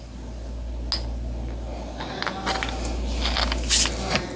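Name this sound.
flashlight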